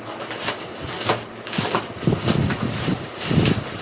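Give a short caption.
Black plastic wrapping rustling and crinkling as it is pulled off a packaged tent by hand, in uneven bursts with sharp crackles.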